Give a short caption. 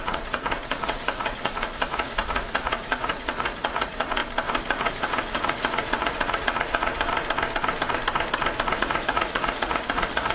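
Bing live-steam toy engine (vertical boiler and horizontal mill engine, about 1909) running fast: a steady hiss of steam with a rapid, even mechanical clatter, which the owner puts down to a noisy drive on the governor.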